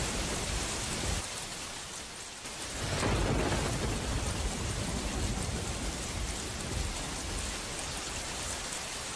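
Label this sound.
thunderstorm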